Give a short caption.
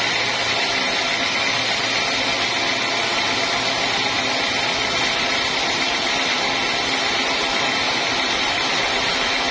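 Band sawmill cutting through a large teak log: a steady mechanical running noise with an even high whine from the blade in the wood.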